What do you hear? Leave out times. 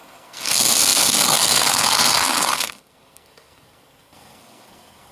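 A pile of crunchy chips crushed under a car tyre.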